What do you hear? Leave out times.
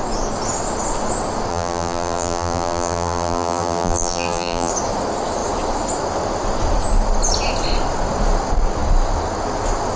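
Woodland ambience: a steady rushing noise that swells and fades, with small birds chirping high over it and a few short falling calls. A thin, steady high insect drone runs underneath.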